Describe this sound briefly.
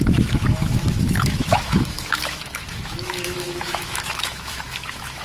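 Hands swishing and squeezing leaves in a plastic basin of water: water sloshing and splashing with many small splashes and drips.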